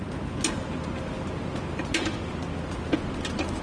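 A few sharp, separate metallic clicks from a brake spoon turning the star wheel adjuster inside an electric trailer drum brake, spreading the shoes toward the drum for the initial adjustment. A steady low hum sits underneath.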